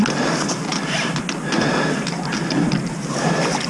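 Irregular light clicks and knocks from a conventional fishing reel and rod being worked as a hooked fish is reeled up beside the boat, over a steady low hiss.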